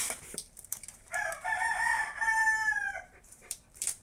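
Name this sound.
rooster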